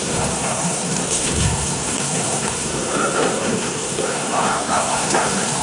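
Chicken pieces on skewers over hot charcoal sizzling steadily as cooking oil is brushed on, with scattered small crackles.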